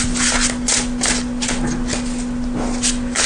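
A deck of tarot cards being shuffled by hand: an irregular run of about a dozen crisp card snaps and flicks.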